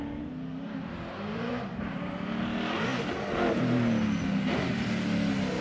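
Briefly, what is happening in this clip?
Holden HQ Monaro V8 driven hard: the engine revs rise and drop back again and again as it accelerates, changes gear and lifts off for corners.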